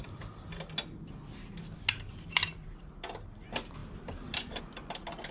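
Hand tool clinking and clicking on the rear axle and chain-adjuster hardware of a small motorcycle as they are loosened: irregular sharp metallic clicks, a few a second apart.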